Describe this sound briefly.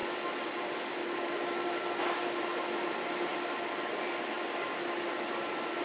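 A steady motor whir with a constant hum, broken by a few short clicks.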